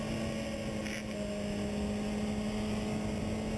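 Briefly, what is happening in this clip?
Sport motorcycle engine running hard and steady through a long corner.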